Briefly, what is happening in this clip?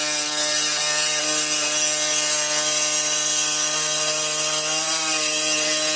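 Small handheld power tool running steadily with a high whine as it works on a steel megaphone exhaust tip.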